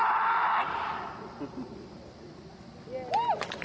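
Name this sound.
applause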